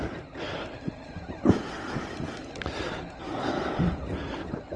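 Wind and sea noise swelling and fading around a small open boat, with one sharp knock about one and a half seconds in.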